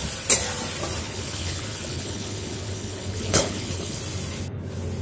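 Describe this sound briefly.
A spatula stirring and scraping a pan of spiced masala paste just thinned with a little water, over a steady sizzle.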